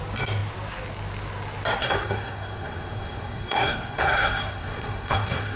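Metal perforated spatula clinking and knocking against the sides of a metal kadhai while chopped fenugreek leaves are stirred, a series of light clinks in small clusters about a second apart.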